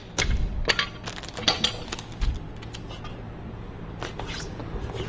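Scattered light clicks and taps from handling masking tape and the screen on a manual screen-printing press, over a steady low hum.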